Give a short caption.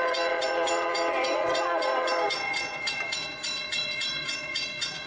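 Railroad crossing bell ringing in quick, even strokes throughout.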